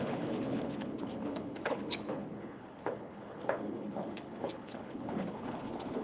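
Bicycle rattling and clicking as it rolls along, with small irregular ticks over a low rumble and one sharp click with a short ring about two seconds in.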